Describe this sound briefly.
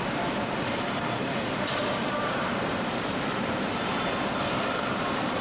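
Steady running noise of a hydraulic forging machine's power unit, even and without strokes.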